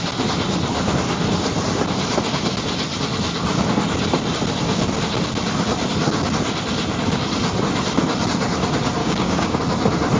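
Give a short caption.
Steam train hauled by LNER A4 Pacific 4464 Bittern running at speed, heard from the carriage directly behind the locomotive: a steady, unbroken noise of the train on the rails.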